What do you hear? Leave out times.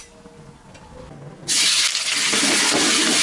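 Stir-frying nasi goreng in a metal wok.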